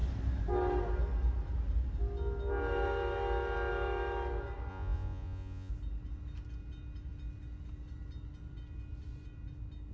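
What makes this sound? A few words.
train horn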